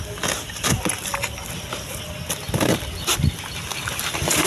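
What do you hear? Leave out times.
Dogs snuffling and pawing around a fallen palm log: scattered soft scratches and knocks.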